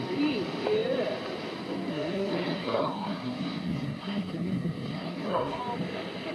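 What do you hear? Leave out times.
Indistinct chatter of several people, no clear words, over a steady low rumble of background noise.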